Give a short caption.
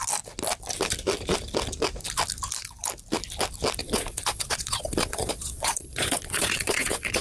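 Close-miked chewing of crisp food.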